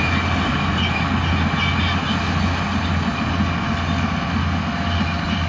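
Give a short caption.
Claas Ares 816 tractor with a Claas Variant 180 RotoCut round baler running steadily at work, a low engine drone with mechanical rattle from the baler, slowly fading as it moves away.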